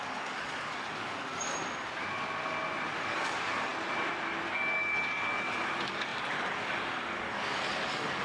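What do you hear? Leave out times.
Loud, steady din of woodworking machinery running in a workshop.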